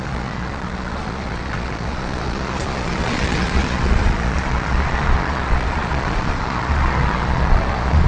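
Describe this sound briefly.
Road traffic on a town street: cars passing.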